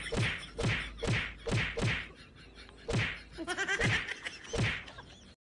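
Rapid string of punch and slap hits, about two or three a second, thinning out after about three seconds, with a brief falling tone near the end.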